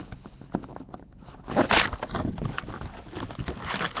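Rustling, crinkling and scraping of cardboard and plastic wrap as a box of trading card packs is opened, with irregular clicks and a loud crinkle about two seconds in.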